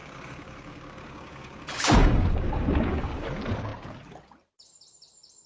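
A loud water splash about two seconds in as a toy truck plunges into a muddy pool, fading into sloshing over about two seconds, after a steady noisy hiss. A few quick high bird-like chirps follow near the end.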